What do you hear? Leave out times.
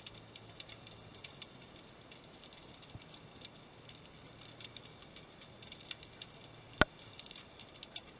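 Underwater sound picked up by a diver's camera: scattered sharp clicks and crackles.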